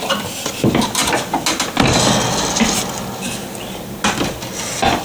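Footsteps and knocks on wooden attic stairs: a run of irregular clunks, the loudest about two seconds in.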